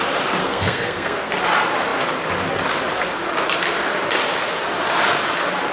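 Ice hockey play: skate blades scraping the ice, with a few sharp clicks of sticks striking the puck about three and a half seconds in, echoing in a large arena.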